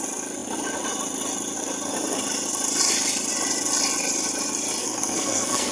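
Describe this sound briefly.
Steady engine drone with road and wind noise from a vehicle riding along a road.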